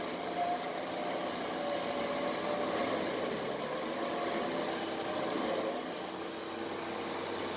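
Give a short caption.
Vermeer stump grinder's engine running while its cutter wheel grinds wood out of a stump.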